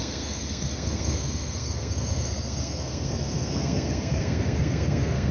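Passenger train coaches rolling past on the rails as the train pulls out of the station: a steady rumble of wheels on track with a high hiss over it.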